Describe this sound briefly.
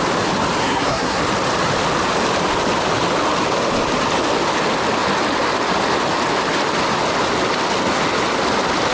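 Steady rush of a rocky mountain stream, water running over stones with an even, unbroken noise.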